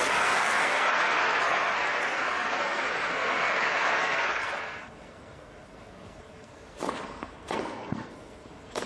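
Crowd applauding steadily, dying away about five seconds in. Then a tennis ball struck by racquets, a serve and a short rally: three sharp hits, the second the loudest.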